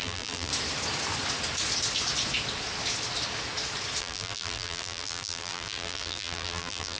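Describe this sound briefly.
Steady heavy rain on foliage, with many sharp close drops pattering throughout.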